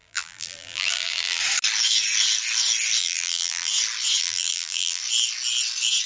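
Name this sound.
angle grinder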